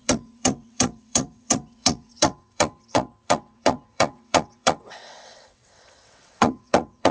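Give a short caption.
Hammer driving copper nails into a wooden boat's timber.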